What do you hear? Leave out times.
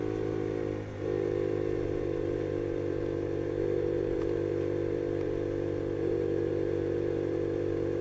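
Jawa Betka 50 moped's small two-stroke single-cylinder engine running under way at a steady speed, heard from on board.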